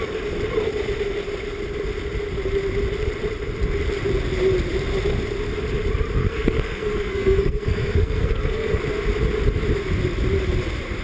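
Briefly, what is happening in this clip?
Wind rushing over an action camera's microphone and skis running over snow during a downhill ski run, a steady rumbling noise.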